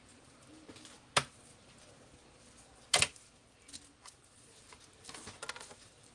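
Plastic retaining clips of a Samsung Galaxy Tab A tablet's back cover snapping loose as the cover is pried off: two sharp snaps about two seconds apart, then a few smaller clicks and a short rattle of clicks near the end as the cover comes free.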